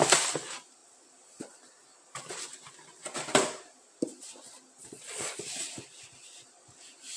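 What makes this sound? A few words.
tissue paper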